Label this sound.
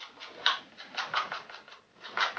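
scissors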